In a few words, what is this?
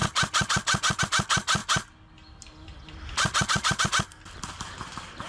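airsoft rifle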